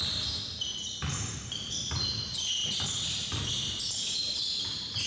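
Basketball bouncing on a gym floor during play: a few irregular thuds, with high squeaks over them.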